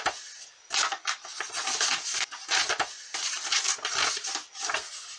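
A sheet of paper being bent and unfolded by hand: a run of crinkling, crackling rustles that stops about four and a half seconds in.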